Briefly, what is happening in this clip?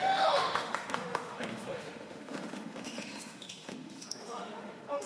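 Basketball game sounds in a gymnasium: a ball bouncing on the hardwood court.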